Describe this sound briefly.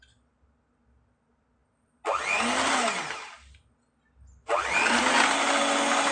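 Electric hand mixer beating a cake mixture in a bowl: two short bursts.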